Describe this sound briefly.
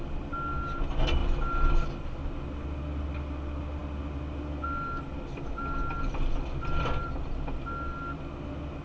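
Cat 308CR excavator's diesel engine and hydraulics running, heard from inside the cab, working harder in several stretches as it digs and dumps dirt, with a few sharp clunks.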